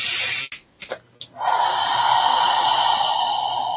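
A woman taking an audible deep breath: a short breath in, then a long, steady breath out lasting about three seconds.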